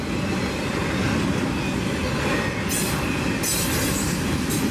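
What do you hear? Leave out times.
CSX freight train's autorack cars passing close by: a steady rumble and clatter of steel wheels on the rail, with a few sharp clanks early on and a faint high wheel squeal in the latter half.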